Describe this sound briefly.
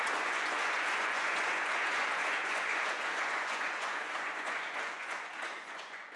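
Audience applauding: it starts all at once, holds steady and loud.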